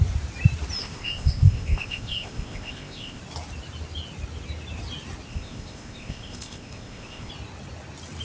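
Small birds chirping with short scattered calls, over a faint outdoor background. A few low thuds come in the first two seconds.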